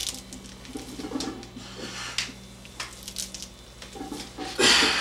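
A steady low hum with faint rustles while a heavy bench press bar is pressed, then near the end a short rush of noise and a sharp metal clank as the loaded barbell is racked.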